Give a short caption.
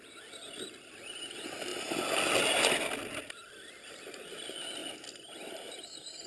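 Electric RC trucks running on sand.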